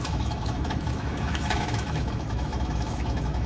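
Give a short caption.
Pot of chicken and dumplings simmering on low heat: soft bubbling and scattered pops over a steady low hum.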